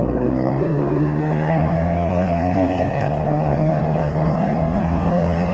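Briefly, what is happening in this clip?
Yamaha sport bike's engine heard from on board.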